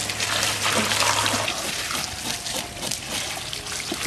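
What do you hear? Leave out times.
Water poured from a steel pot trickling and splashing over whole red pomfret in a large steel platter as hands wash the fish, with scattered clicks and knocks of hands and knives against the fish and platter.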